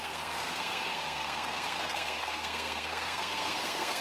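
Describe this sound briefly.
Off-road 4WD engines revving up and down as the tyres spin and churn through deep mud and water.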